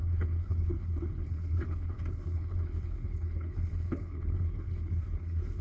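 A fire boat's engine and pump running with a steady low drone, driving a fire hose that is spraying a strong stream of water.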